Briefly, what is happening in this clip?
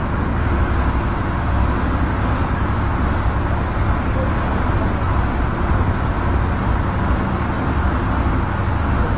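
Steady, loud background rumble with no clear events in it.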